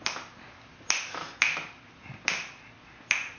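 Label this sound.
finger snap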